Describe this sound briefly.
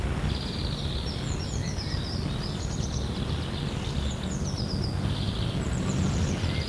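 Outdoor ambience: a steady low rumble with birds chirping.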